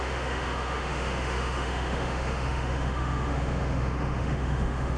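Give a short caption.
Heavy diesel engines of a crawler bulldozer and a dump truck running steadily.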